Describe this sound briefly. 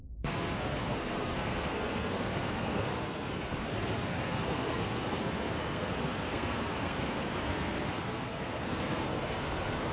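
Whitewater river rapids rushing over boulders.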